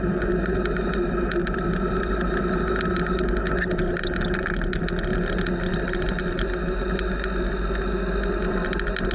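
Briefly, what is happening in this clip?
Motorcycle engine running steadily while the bike cruises, picked up by a camera mounted on the bike. Scattered brief clicks and knocks run through it.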